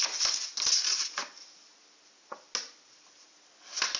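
A folded sheet of paper rustling and crinkling as it is handled and opened out, then two small clicks a moment apart past the middle.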